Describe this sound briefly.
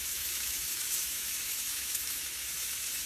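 Meat sizzling steadily in a small grill pan, a high frying hiss.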